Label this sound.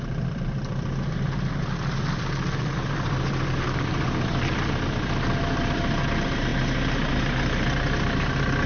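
car engine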